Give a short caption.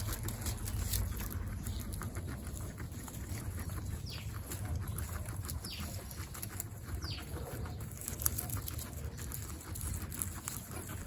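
Guinea pig chewing hay: a fast, continuous run of small, faint crunching clicks.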